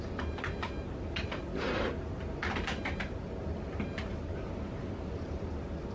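Keys and buttons on an ultrasound machine's control panel clicking in irregular little clusters as the sonographer marks fetal head measurements, with a short rustle about one and a half seconds in. A steady low hum runs underneath.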